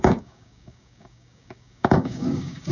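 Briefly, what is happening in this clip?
Embroidery punch needle being pushed through taut fabric on a frame.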